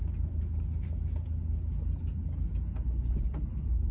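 Close-up chewing with small wet mouth and food-handling clicks over a steady low rumble of a car cabin, a slightly louder bite or bump near the end.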